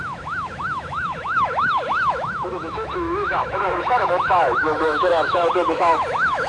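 Motorcade escort sirens on a fast yelp, each wail sweeping up and down about four times a second. A second siren overlaps for a few seconds in the middle before a single one carries on and stops near the end, over the low noise of the convoy's vehicles passing.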